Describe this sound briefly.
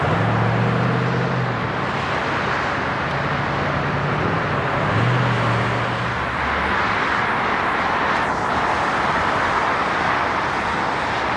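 Steady wash of dense freeway traffic, mostly tyre noise on wet pavement.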